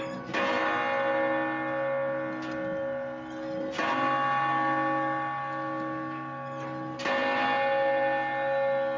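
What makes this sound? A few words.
bell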